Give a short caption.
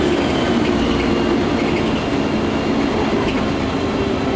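Volvo Olympian double-decker bus's engine and transmission working hard, heard from inside the passenger saloon.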